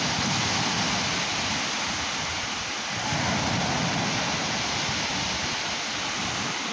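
Ocean surf breaking on a beach: a continuous rush of foaming waves that swells about three seconds in and eases toward the end.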